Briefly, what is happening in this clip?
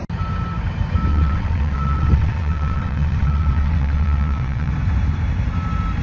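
Shantui DH17 crawler bulldozer's diesel engine running under load, with track clatter as it pushes soil.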